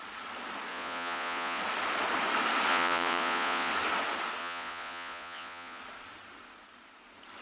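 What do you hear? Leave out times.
Sea surf washing onto a sandy beach.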